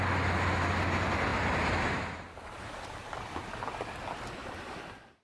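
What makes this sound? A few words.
car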